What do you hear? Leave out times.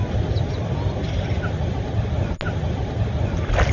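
Outdoor ambience.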